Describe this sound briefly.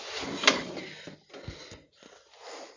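Scattered knocks, clinks and rattles of someone climbing onto an old Farmall tractor and handling its controls.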